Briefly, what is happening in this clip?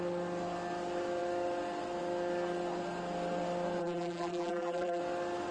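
Hydraulic press for plastic-sand tiles, its hydraulic pump unit running with a steady, unchanging hum of several pitches.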